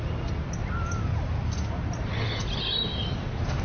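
Outdoor ambience: a steady low background hum with a few short bird chirps, the loudest about two and a half seconds in.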